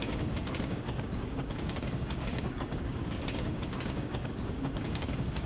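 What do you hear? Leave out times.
Passenger train running steadily on its rails: a continuous rumble with repeated wheel clicks.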